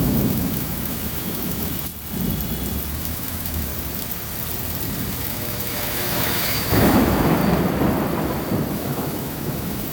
Soundscapes > Nature
Rain and Thunder Loop
2025/5/22 Taipei,Taiwan Rain, thunder and traffic